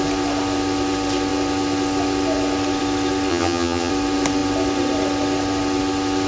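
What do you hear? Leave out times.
Steady electrical hum at low level, several fixed tones held without change, over faint background hiss.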